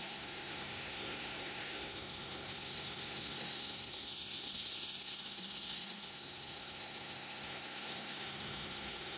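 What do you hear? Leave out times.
Stuart V10 single-cylinder model steam engine running on compressed air, with a loud, steady hiss of exhausting air over the running of the engine.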